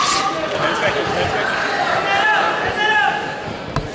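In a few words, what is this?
boxing punches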